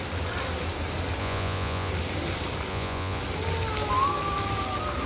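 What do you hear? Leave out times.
Steady low rumble of wind buffeting the microphone.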